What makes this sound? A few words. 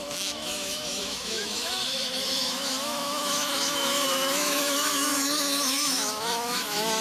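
RC car engine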